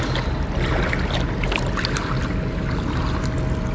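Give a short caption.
Steady wind rushing over the microphone with a low rumble and water noise, broken by a few light clicks.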